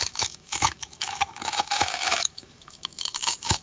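Close-miked crunching and chewing of a crisp puffed-grain bar, a run of scattered sharp crackles with a short pause about two and a half seconds in.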